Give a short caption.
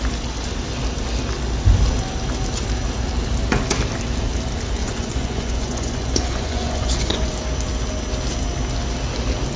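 A pan of beans cooking quietly on a gas stove.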